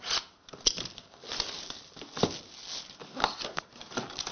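Plastic shrink wrap crinkling and tearing as a sealed Panini Prizm trading-card box is opened by hand, with scattered light clicks of cardboard and packs being handled.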